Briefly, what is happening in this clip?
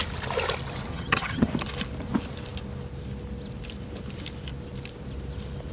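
Footsteps squelching through wet mud.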